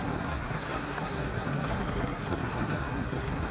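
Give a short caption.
Six electric motors and propellers of a hexcopter whirring, heard from a camera mounted on the craft.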